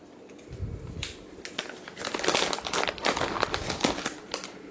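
Plastic snack bag crinkling as it is handled: a dense run of crackles, loudest in the middle, after a dull bump about a second in.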